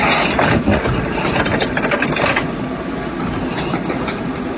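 Irregular clicks and knocks, dense in the first two and a half seconds, then a few faint scattered ticks.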